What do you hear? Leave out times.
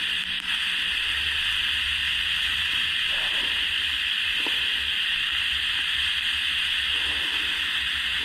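TIG welding arc hissing steadily as a nut bracket is welded onto a KTM 450XC quad's swing arm.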